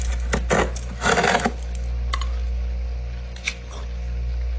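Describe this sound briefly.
A spoon scraping and chipping at thick frost in a small freezer compartment: several short bursts of scraping with quick runs of sharp taps, over a steady low hum.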